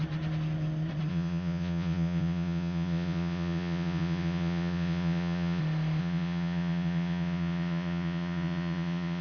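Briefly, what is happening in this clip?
Radical open-cockpit race car engine heard onboard, running steadily at a mid-range pitch at part throttle.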